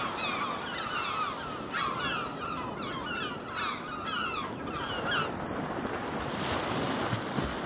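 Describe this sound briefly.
Ocean surf.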